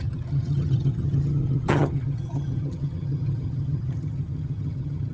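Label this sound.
SUV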